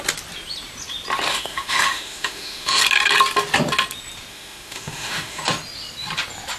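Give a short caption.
Scraping and knocking of firewood being pushed into a wood fire between the hearth stones, with occasional sharp clicks and clinks.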